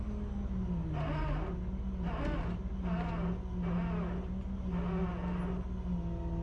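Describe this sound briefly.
Rollback tow truck's engine running and driving its bed winch as it drags a dead Combilift forklift up onto the deck.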